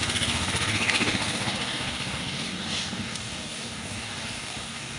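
A motor vehicle's engine running with a fast, even pulse. It grows louder about a second in, then slowly fades. There is a short click about three seconds in.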